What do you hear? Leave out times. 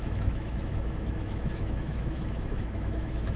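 Trailer truck's engine running with a steady low drone.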